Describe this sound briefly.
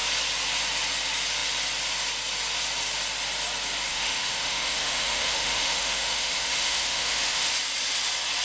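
Bavaria SL 130i mobile bandsaw mill running.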